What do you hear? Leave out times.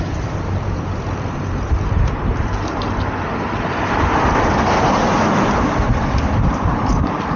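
A vehicle passing in outdoor traffic.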